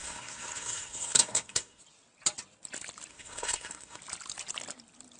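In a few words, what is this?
water splashing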